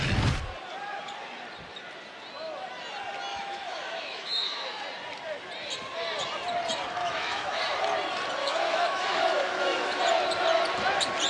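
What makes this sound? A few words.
crowd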